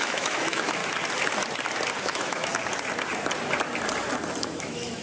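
Audience applauding, the clapping thinning and fading toward the end.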